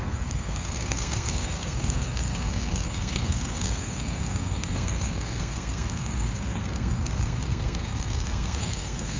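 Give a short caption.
Marinated chicken sizzling on a charcoal grill over high heat, a steady hiss.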